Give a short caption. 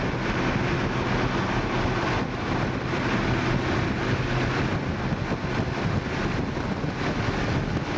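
Inside the cabin of a 2012 Mini Cooper S at track speed: the 1.6-litre turbocharged four-cylinder engine runs under load beneath a steady rush of wind and road noise.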